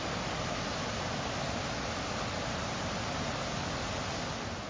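Waterfall rushing, a steady even roar of falling water that softens slightly near the end.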